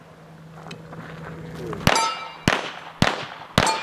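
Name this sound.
gunshot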